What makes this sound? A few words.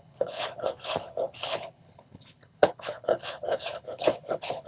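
knife chopping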